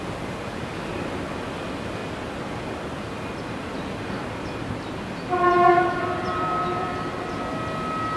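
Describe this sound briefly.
Distant heavy industrial plant noise: a steady rumble and hiss.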